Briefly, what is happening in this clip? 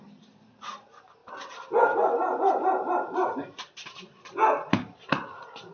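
Puppy barking in several bouts, with sharp thuds from the football being kicked.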